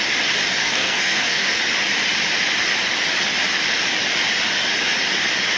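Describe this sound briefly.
Water pouring over a low weir: a loud, steady rushing without let-up.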